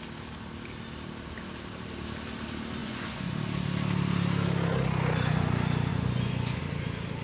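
A motor vehicle's engine passing by. A steady hum grows louder to a peak about four and a half seconds in, then fades away.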